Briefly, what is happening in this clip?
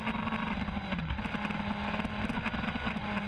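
Onboard sound of a middleweight superbike's engine running hard under race pace.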